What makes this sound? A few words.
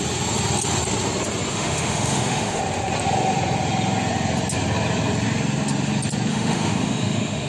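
background noise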